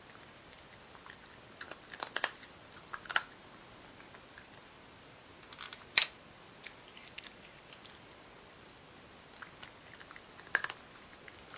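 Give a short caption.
Ragdoll cat chewing dry kibble: sharp, irregular crunches in clusters with short pauses between them.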